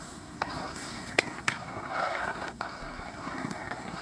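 Metal ladle stirring potatoes and peas boiling in an aluminium kadai, over a low bubbling hiss. The ladle knocks against the pan with a few sharp clicks.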